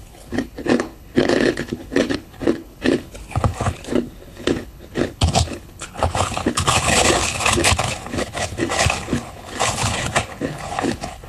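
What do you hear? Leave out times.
Crushed ice crunching and cracking as it is chewed, close-miked, in rapid irregular clusters. A metal spoon scrapes and digs through the crushed ice in a plastic tub.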